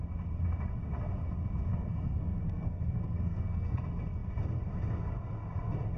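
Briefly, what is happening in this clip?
Cabin noise of an electric passenger train running along the line: a steady low rumble from the wheels on the rails and the running gear, with a few faint steady tones above it.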